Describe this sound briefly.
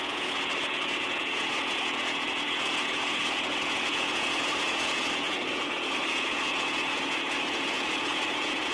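Motorcycle engine running steadily at an even pitch, with no marked revving or gear changes.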